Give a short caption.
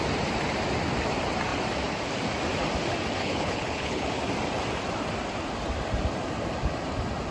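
Small Gulf surf washing up onto the sand at the water's edge, a steady hiss of moving water.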